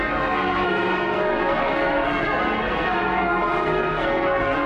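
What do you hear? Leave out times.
Ring of ten church bells in D flat, cast in 1892 by John Taylor & Co (tenor 38 cwt), rung full-circle by a band of ringers pulling ropes, the bells striking one after another in a steady, unbroken sequence.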